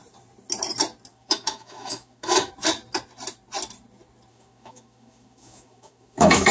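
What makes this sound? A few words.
pliers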